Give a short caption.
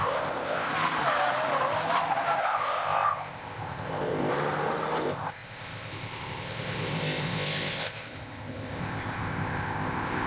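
Ford Focus ST drifting: its tyres squeal in wavering screeches over the engine held at high revs, the sound breaking off and changing abruptly a few times.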